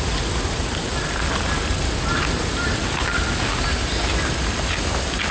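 Outdoor garden ambience: a steady low rumble, a few faint short bird chirps, and scattered light clicks.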